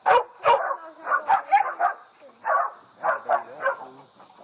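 Four-month-old puppies barking in a rapid string of short, high barks, baying at a hog.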